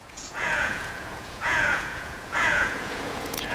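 A crow cawing three times, about a second apart. A single sharp click comes near the end.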